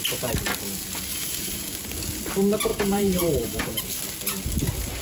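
Meat sizzling on a charcoal barbecue grill, with metal tongs clicking and scraping on the wire grate as pieces are turned. A short pitched call sounds in the background about three seconds in.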